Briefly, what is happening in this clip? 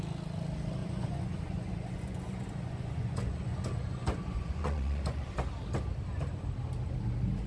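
Steady low rumble of street traffic, with sharp clicks and taps over it.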